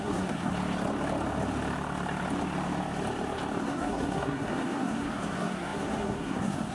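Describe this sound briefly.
Large conveyor-fed wood chipper running steadily, a constant machine drone with a steady pitch, as logs ride the conveyor into its feed throat.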